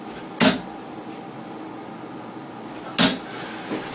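Two darts thudding into a bristle dartboard, one about half a second in and the next about two and a half seconds later, each a single sharp impact.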